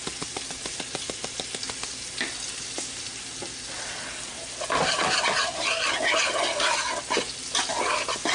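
A few light clicks, then from about halfway a spoon stirring and scraping through thick parsnip and potato puree in a pot as it is seasoned with salt and pepper.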